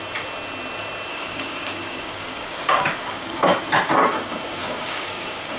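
About five short plastic clicks and knocks in quick succession, about two and a half seconds in, as a six-pin PCIe power connector is pushed into a graphics card; otherwise the room is near silent.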